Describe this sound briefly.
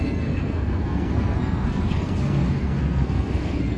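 Double-stack intermodal well cars of a CSX freight train rolling past close by: a loud, steady rumble of steel wheels on the rails.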